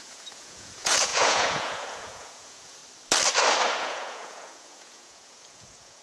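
Two shots from a semi-automatic pistol, about two seconds apart, each followed by an echoing tail that fades over about a second.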